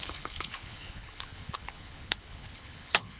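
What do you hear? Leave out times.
Scattered light clicks and small metallic clinks of items being handled.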